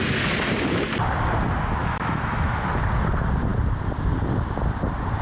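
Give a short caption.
Wind buffeting the microphone of a camera on a moving bicycle, over a steady low rumble of the tyres rolling across wooden deck planks.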